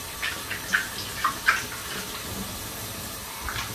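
Kitchen tap running into the sink as things are rinsed under it, with several short rubbing strokes of a sponge scrubbing the inside of a glass fish bowl, most of them in the first two seconds.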